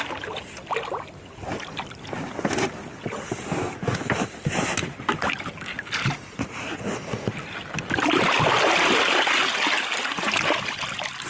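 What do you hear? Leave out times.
Water splashing and sloshing as a large wels catfish is brought alongside a boat and hand-landed by the jaw.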